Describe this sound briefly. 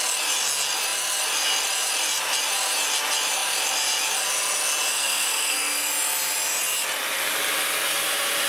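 Handheld electric angle grinder with an abrasive disc grinding a steel knife blade.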